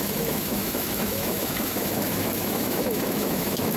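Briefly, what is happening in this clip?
Steady rain falling on a puddle and wet ground.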